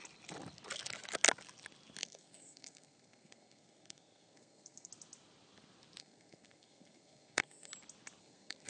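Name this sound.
cat chewing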